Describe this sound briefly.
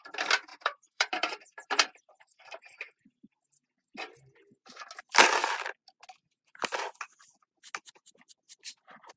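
A pipe is pushed and worked down into a square sheet-metal tin, giving irregular scrapes, rustles and knocks against the tin.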